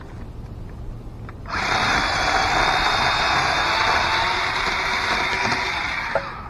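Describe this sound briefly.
Battery-powered electric chainsaw cutting through a log, running in two stretches.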